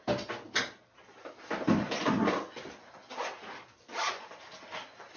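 Rummaging through a bathroom cabinet: toiletry bottles and containers knocking and scraping against each other, with several sharp knocks.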